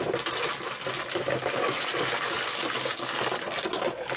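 Packaging rustling and crinkling, with small brass fittings clinking together, as an air-compressor accessory kit is rummaged through by hand. The sound is a busy, irregular clatter of many small clicks.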